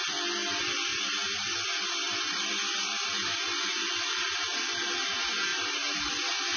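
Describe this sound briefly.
A motorized machine running steadily: a constant mechanical whine over a dense hiss.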